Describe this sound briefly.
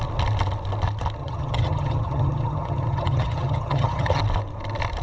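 Steady wind rumble on a bike-mounted camera's microphone as a mountain bike rolls down a rough dirt road, with frequent knocks and rattles from the bike over the bumps.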